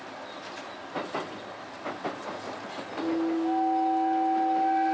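Train rolling slowly over the rails, wheels clicking over a few rail joints, then the train horn sounds one long steady blast of about two and a half seconds, much louder than the running noise, starting about three seconds in.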